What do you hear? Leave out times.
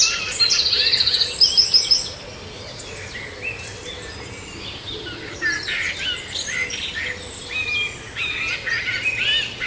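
Several birds singing and chirping, with rapid trills, over a faint low background rumble.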